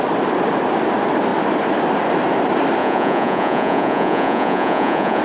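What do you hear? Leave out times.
Fast floodwater rushing past as a loud, steady, unbroken noise.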